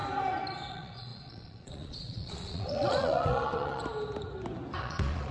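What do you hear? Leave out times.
Basketball being dribbled on a hardwood gym floor.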